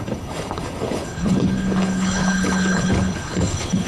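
A phone ringing with a steady buzzing tone: one ring of about two seconds starting after a second and a half, with a few soft knocks and steps around it.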